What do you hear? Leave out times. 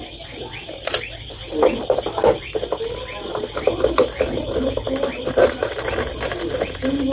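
Clicks and knocks of a plastic portable radio cabinet being handled, turned over and set down on a workbench, with a screwdriver working the screws on its back cover. A steady high-pitched tone runs underneath throughout.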